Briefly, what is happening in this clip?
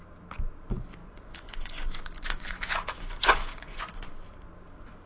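Hands handling trading cards and a pack wrapper.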